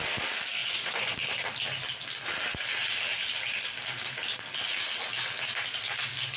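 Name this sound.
frying food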